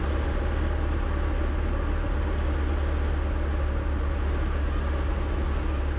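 Steady low drone of a Diamond DA-20's propeller engine heard inside the small cockpit, throttled well back for landing, with rushing airflow over the canopy.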